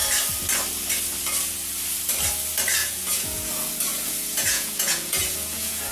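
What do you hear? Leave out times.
Diced vegetables frying in oil in a kadai, stirred round with a spatula that scrapes and clinks against the pan at irregular intervals, over a steady light sizzle.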